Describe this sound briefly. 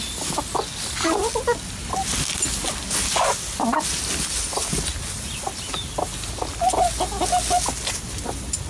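Backyard hens clucking quietly and intermittently.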